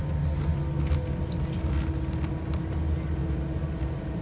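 Cabin noise of an Airbus A319 taxiing after landing: a steady low rumble from the idling engines and the wheels rolling on the pavement, with a faint steady hum and a few light clicks and rattles.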